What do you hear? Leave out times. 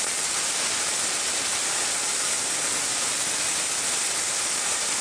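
Tenya CUT50 plasma cutter's PT31 torch cutting through 10 mm steel plate: a loud, steady hiss of compressed air and arc.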